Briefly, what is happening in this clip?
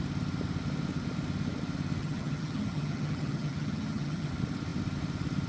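Honda HF2620HT ride-on mower's V-twin engine running at a steady speed.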